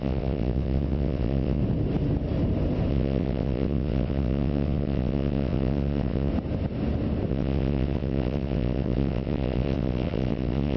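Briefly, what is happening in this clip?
Steady wind rumble on the microphone of a BMW motorcycle riding at road speed, with the bike's engine and tyres running under it.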